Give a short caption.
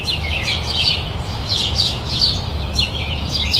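Birdsong.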